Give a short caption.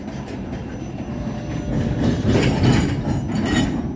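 Freight cars of a long train rolling past.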